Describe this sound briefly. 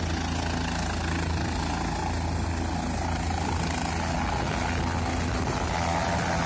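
Helicopter lifting off and hovering low. Rotor and engine run loudly and steadily, with a low, regular beat of the blades.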